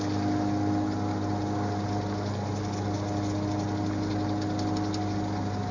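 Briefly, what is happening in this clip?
Cossor CR 1603A reel-to-reel tape recorder running in rewind.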